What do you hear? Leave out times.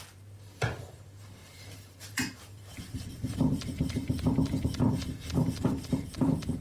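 Back-and-forth strokes on a wet Japanese natural whetstone.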